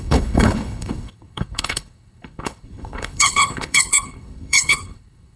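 Books knocked and shuffled on a shelf. About three seconds in, three pairs of short, high squeaks.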